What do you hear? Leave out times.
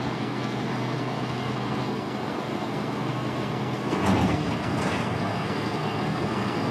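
Freightliner M2 garbage truck's diesel engine idling while the KANN recycler's hydraulic lifter tips a cart of glass.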